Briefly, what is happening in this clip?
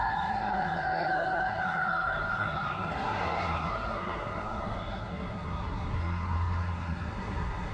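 Fire engine siren wailing.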